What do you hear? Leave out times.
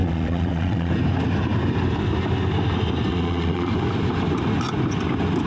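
Caterpillar 323D tracked excavator's diesel engine running steadily up close, with faint ticks here and there.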